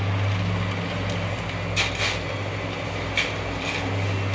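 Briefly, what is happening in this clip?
Small drum concrete mixer running with a steady hum.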